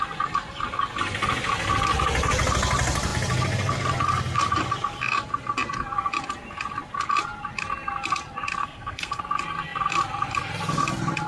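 A three-wheeled auto-rickshaw's engine approaches and passes, loudest around two to four seconds in, and a motorcycle's engine comes closer near the end. Beneath them runs a steady, rapidly pulsing chirp of insects with scattered sharp ticks.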